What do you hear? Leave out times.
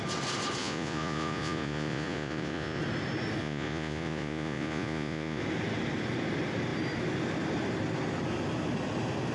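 Wirtgen cold milling machine running steadily as it grinds up the asphalt road surface, a heavy low drone of diesel engine and cutting drum.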